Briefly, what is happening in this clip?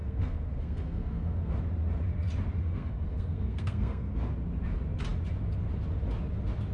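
LVS-86K articulated tram running along the track, heard from inside the car: a steady low rumble with scattered sharp clicks and knocks throughout.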